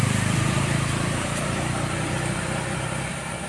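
A motor vehicle's low engine rumble fading steadily as it drives away along the road.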